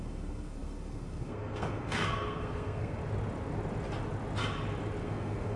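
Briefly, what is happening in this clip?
Audi car moving slowly with a steady low engine hum.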